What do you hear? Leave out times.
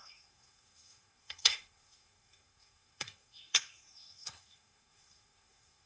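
Sparse, sharp clicks and knocks of stones and earth being handled, about six in all.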